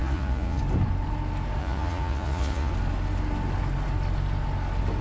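A 100 hp Yamaha outboard motor running steadily, with the rush of water and wind around the boat.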